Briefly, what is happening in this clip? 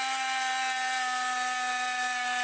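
Electric woodworking power saw running with a steady motor whine as it cuts wood, the pitch wavering briefly a few times under load.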